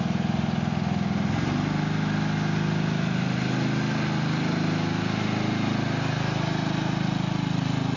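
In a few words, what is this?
lawn tractor engine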